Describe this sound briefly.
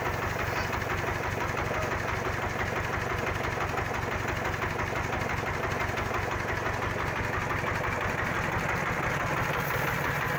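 The engine of a mobile rice huller running with a steady, rapid knocking beat, driving the milling machine by belt.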